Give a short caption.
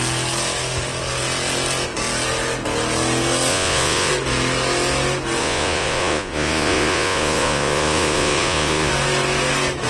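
Chevrolet Silverado pickup doing a burnout in circles: its engine held at high revs with long swells up and down as the rear tyres spin.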